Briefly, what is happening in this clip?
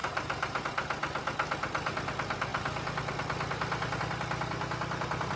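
Tractor engine running steadily with a rapid, even chugging beat.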